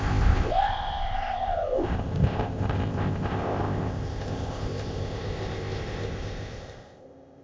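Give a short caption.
Wind rushing and buffeting on the camera microphone, with the roll of inline skate wheels on asphalt at about 25 mph.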